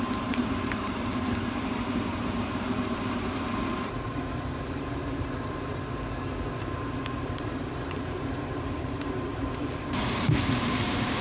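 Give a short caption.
Kitchen sounds over a steady hum.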